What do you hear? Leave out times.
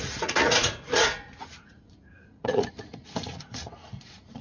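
Kitchenware being handled on a counter.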